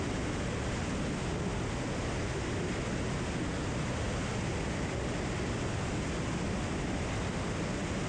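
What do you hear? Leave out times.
Cirrus SR22 light aircraft in cruise flight: the engine, propeller and rushing airflow blend into one loud, even noise that holds steady throughout.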